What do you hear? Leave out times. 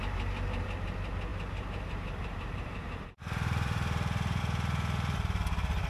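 Ford F350's diesel engine running steadily.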